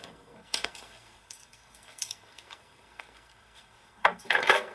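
Small metal fittings clinking as they are handled and set down on a wooden workbench: a few light clicks, then a louder clatter about four seconds in.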